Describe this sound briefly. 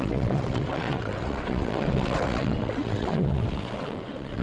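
Wind buffeting the microphone in uneven gusts, over choppy sea water splashing against a small boat's hull.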